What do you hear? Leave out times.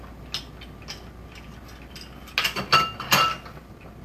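Kitchen clatter of bowls, containers and utensils being handled on a counter.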